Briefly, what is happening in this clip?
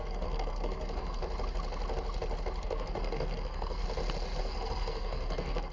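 Dragster's engine idling loud and steady, heard close up from the car itself.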